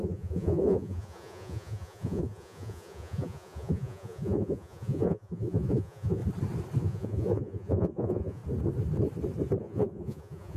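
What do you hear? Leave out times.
Wind buffeting the microphone in irregular gusts, a loud rumbling rush that rises and falls.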